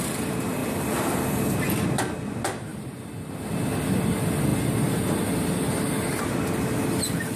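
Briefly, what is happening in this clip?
Fully automatic sack-bagging machine (ERC Baxmatic with ProPak JN) running while it fills jute and net sacks.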